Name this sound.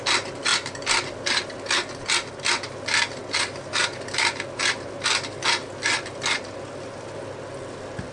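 pepper mill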